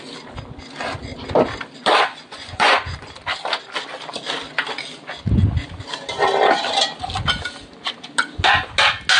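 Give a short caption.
Irregular sharp knocks and clinks of bricklaying work.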